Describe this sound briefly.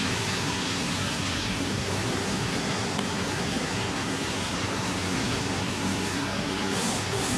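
Automatic TIG seam welding machine welding: a steady hum and hiss from the welding arc and power source over workshop noise.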